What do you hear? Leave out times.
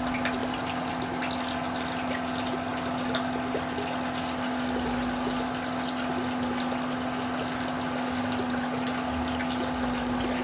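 Steady running-water noise in a fry tank with the constant low hum of a water pump, and a few small ticks and splashes.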